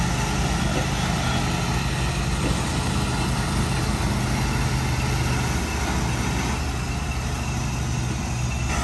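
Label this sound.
engine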